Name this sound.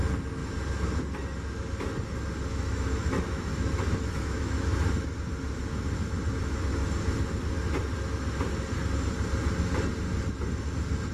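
train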